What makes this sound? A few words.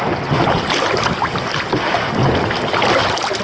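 kayak paddling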